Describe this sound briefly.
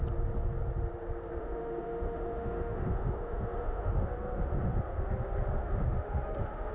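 Motorcycle engine running at a steady cruise.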